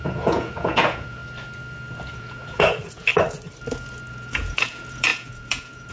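Dough being rolled out with a rolling pin on a floured wooden board. Soft rubbing of hands on the dough comes first, then sharp knocks as the pin meets the board: two loud ones about two and a half and three and a half seconds in, followed by a run of lighter ones.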